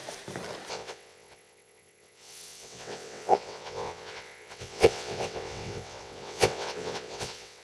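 T-bar floor-finish applicator pad sliding over a hardwood floor, a soft swishing hiss as it spreads the finish, with a brief pause about one and a half seconds in. Three sharp knocks come in the second half, about a second and a half apart.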